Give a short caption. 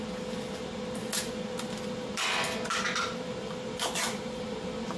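Scattered clicks and knocks of plastic seasoning shaker bottles being handled, their lids opened and closed.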